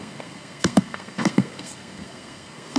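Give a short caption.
Typing on a computer keyboard: quiet key clicks in short, irregular runs with pauses between them.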